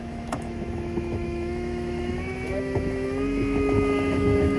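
Pickup truck engine revving up, its pitch climbing slowly and growing louder toward the end, as its tires spin in deep snow while it is pulled free with a tow chain.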